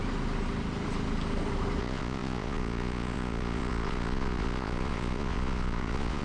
pneumatic drill crushing concrete, making space for a new sidewalk. sputter of a gas generator. (sony d50)
Poznań, Poland, September 2015